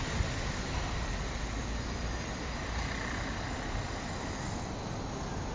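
Street traffic noise: a steady wash of car and engine sound with a heavy low rumble, and a single short bump just under half a second in.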